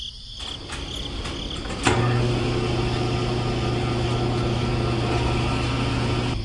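Small electric motor of a miniature home-made concrete mixer starting with a click about two seconds in, then running with a steady low hum until it stops near the end.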